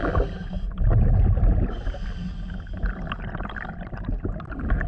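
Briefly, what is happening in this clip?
Scuba divers' regulator breathing heard underwater beneath the ice.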